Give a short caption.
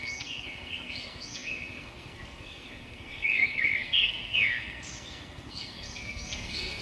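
Birds singing in about six bouts of quick, repeated high notes over a steady outdoor background.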